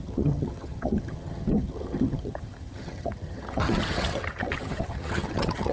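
Choppy lake water slapping against a plastic Hobie fishing kayak's hull in short, irregular knocks, over a steady low rumble of wind on the microphone.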